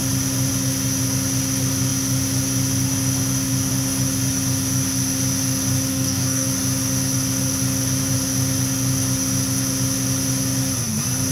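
Electric drill running at a steady speed, spinning a snowmobile water pump shaft against fine emery cloth to sand out a groove worn by a seal. Near the end the motor's pitch sags briefly, recovers, and then it cuts off.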